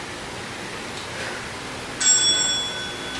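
A small bell dings once about two seconds in and rings out for about a second, a bright metallic ring. It is an interval-timer signal marking the change to the next exercise.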